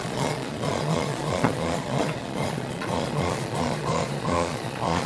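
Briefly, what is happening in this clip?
Continuous rubbing and scratching close to the phone's microphone, like handling noise from the phone being held or moved about with something over it.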